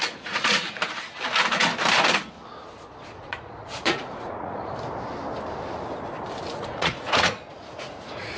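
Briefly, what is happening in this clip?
Lengths of 6063 aluminum extrusion scrap clattering, scraping and clinking against each other as they are handled in a loaded car.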